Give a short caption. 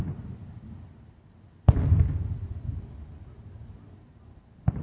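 Aerial fireworks shells bursting.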